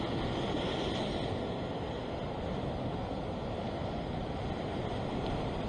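Ocean surf washing steadily against a rock shelf, with wind on the microphone.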